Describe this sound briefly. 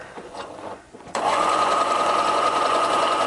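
Pfaff sewing machine stitching a seam at a steady speed.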